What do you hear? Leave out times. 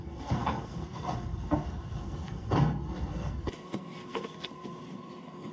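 A sponge scrubbing and a paper towel wiping a stovetop, with a few sharp knocks against the stove's surface, over a faint steady hum.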